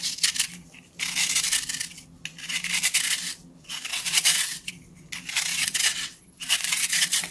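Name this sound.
baking soda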